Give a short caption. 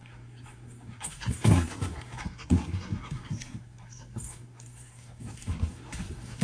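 F1b goldendoodle puppies panting and scuffling as they play-wrestle.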